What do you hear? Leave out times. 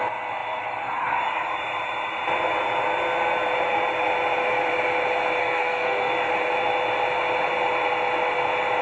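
A Revlon One-Step hot-air brush dryer runs continuously as it is drawn through the hair, making a steady whir and rush of air. Its tone shifts slightly a few times.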